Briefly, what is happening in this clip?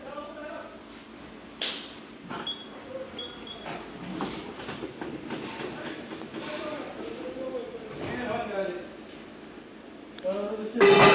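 Tyre-shop workshop noise around a wheel balancer.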